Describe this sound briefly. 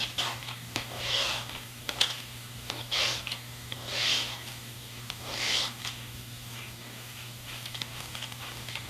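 Cardstock and foam board being handled while a hot glue gun is worked along the edge: scattered soft rustles and small clicks.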